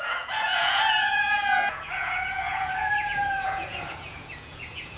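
A rooster crows: a loud call lasting nearly two seconds, then a second, weaker and slightly falling call that ends about four seconds in. Broiler chicks peep in short high chirps from about two seconds on.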